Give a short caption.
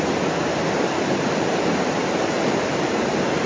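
Mississippi River rapids: whitewater pouring over a broad low falls in the river, a steady, unbroken rushing.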